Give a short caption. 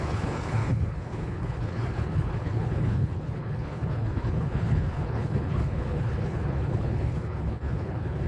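Steady low road and engine rumble inside a car's cabin at motorway speed. The tyre and wind hiss swells up and fades several times as other traffic goes by.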